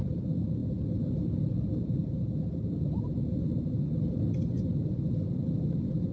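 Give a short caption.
Steady low roar of a jet airliner's engines and rushing air, heard inside the cabin while the plane climbs after takeoff. A faint steady hum sits above the roar, with a few faint clicks.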